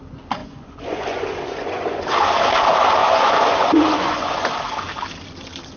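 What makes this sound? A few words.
water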